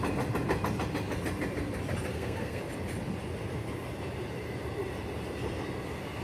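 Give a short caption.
Intermodal freight train's container cars rolling past, a steady rumble with wheels clacking over the rail joints.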